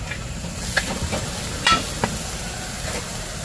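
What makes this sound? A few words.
knock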